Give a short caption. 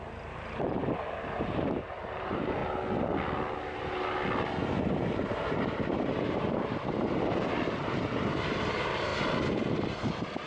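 2002 Agusta A109E Power twin-turbine helicopter in flight on approach: main rotor beating over the whine of the turbines, growing louder as it comes closer and low over the field.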